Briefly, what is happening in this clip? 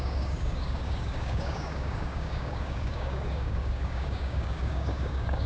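Steady low rumble from riding a bicycle along a narrow paved path: wind on the microphone and tyres rolling, with a few faint bird chirps.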